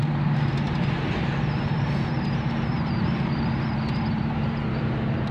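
1982 Chevy C10 pickup heard from inside the cab while cruising: a steady engine drone with a constant hum, under road and wind noise.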